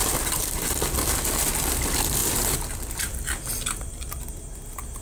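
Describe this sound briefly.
Dogs eating off a hard floor: irregular crunching and chewing, with short scattered crackles and clicks.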